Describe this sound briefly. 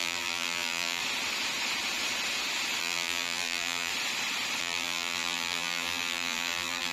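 Band sawmill running steadily, its blade ripping lengthwise through a trembesi (rain tree) log.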